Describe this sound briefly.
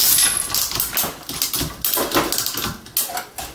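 Manual chain hoist being hauled to lift an engine: the chain rattles and clicks rapidly through the hoist in several stretches, with short breaks between them.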